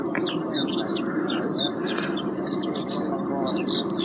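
Small songbirds chirping and warbling continuously in quick, high notes, faint, over a low steady background rumble.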